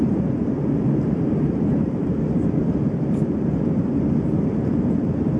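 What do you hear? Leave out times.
Steady engine and airflow noise heard inside the cabin of an Airbus A319 climbing after takeoff, heaviest in the low range and unchanging.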